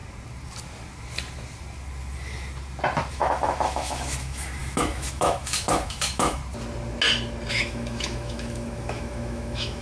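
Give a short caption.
Metal hand tools clinking and tapping against a Subaru EA82 engine block as a piston is fitted. Scattered clinks come first.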